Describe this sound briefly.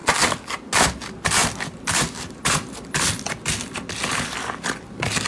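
Foamy slime pressed and squeezed by hand.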